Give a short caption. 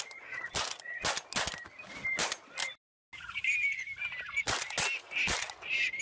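Rapid shotgun fire from several guns at a flock of ducks.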